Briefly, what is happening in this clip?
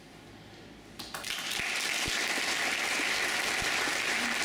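Audience applauding.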